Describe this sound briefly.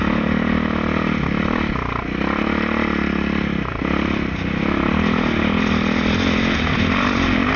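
Dirt bike engine running as the bike is ridden, its note rising and falling with the throttle.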